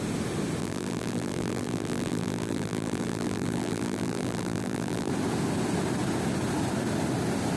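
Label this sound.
river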